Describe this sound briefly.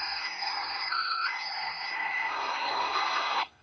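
A radio receiver scanning frequencies.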